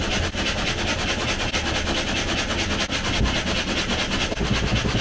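Two-stage hand pump inflating an inflatable paddle board: a steady rushing, scraping hiss of the piston pushing air, in two-stage mode so it pumps on both the up- and down-stroke. There is a single low thump about three seconds in.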